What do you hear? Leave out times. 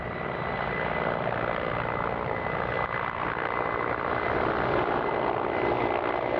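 Mi-35 helicopters flying past low, the whine and rotor noise of their twin TV3-117 turboshaft engines.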